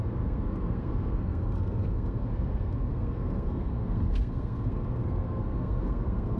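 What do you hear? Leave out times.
Steady low rumble of a car driving at speed on a country road, tyre and engine noise heard from inside the cabin.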